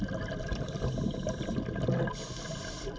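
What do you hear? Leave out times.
Scuba regulator breathing, heard underwater.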